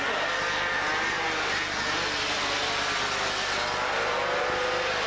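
Several 50 cc two-stroke racing mopeds at full throttle through a corner and past, their engine notes overlapping and rising and falling in pitch as they shift and accelerate.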